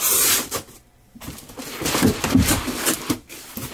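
A cardboard shipping case being opened and pulled off its contents: a brief scraping rustle of cardboard at the start, then a cluster of knocks and thumps of cardboard and boxes being handled around the middle, the loudest about two and a half seconds in.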